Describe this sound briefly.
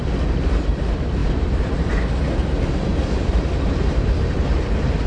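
Freight train rolling past: a steady low rumble of wheels on rail with no let-up.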